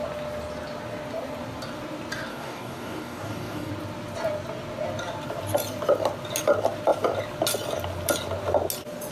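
Wooden pestle knocking and scraping in a mortar while rice noodles and tomatoes are pounded and mixed for a Lao noodle salad. The knocks come in a quick, irregular run in the last few seconds.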